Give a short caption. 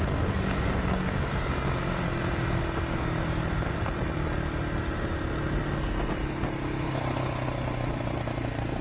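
PGO 500i's engine running flat out near top speed, with heavy wind noise.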